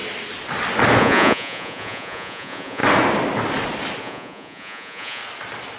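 Two heavy thuds of an aikido partner falling onto gym mats as he is thrown, the first about half a second in and the second a couple of seconds later, fading more slowly.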